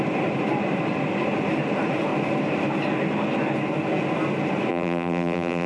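Steady cabin noise inside a Boeing 747-400 climbing through cloud: the even roar of its four turbofan engines and rushing airflow, with a faint steady hum underneath.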